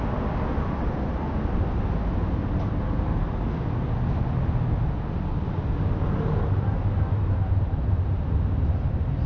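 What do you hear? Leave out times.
City street ambience: steady road traffic with passers-by talking.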